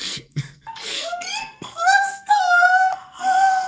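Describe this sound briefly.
A few breathy gasps.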